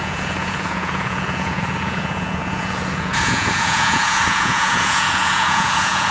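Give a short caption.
The MQ-4C Triton's single turbofan jet engine running at low power, a steady high whine over a low rumble as the drone rolls out and taxis. The whine's strength and pitch mix jump abruptly a few times.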